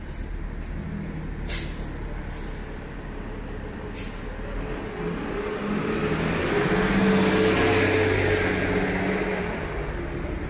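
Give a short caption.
Gillig Low Floor 40-foot transit bus pulling in to a stop.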